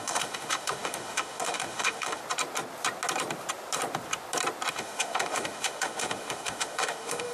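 Rapid, uneven metal clicking of a small wrench working a bolt loose, several clicks a second as it is turned in short strokes.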